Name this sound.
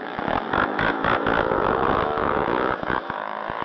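dirt bike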